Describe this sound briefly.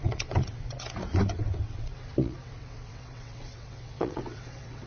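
Tomatoes being picked and dropped one at a time into a plastic basin, giving about ten short, irregular knocks and rustles over a steady low hum.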